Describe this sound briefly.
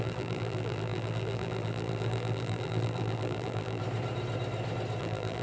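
Computerized embroidery machine running steadily as it stitches a design into fabric in a hoop: a constant mechanical hum with the fast, even chatter of the needle.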